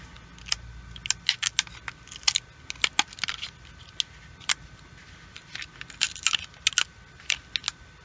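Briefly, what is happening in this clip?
Copper foil shielding tape crinkling and crackling as it is peeled off the projector's metal EMI shield, in irregular sharp crackles.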